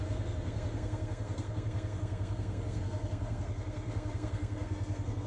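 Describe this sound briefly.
ATV engine idling steadily, with an even low pulsing throughout.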